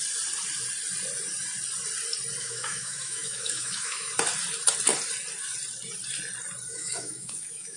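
Chopped onions sizzling steadily in hot oil in a pan as tomato purée is added and stirred in, with a few sharp clicks of a metal spoon against the pan about halfway through.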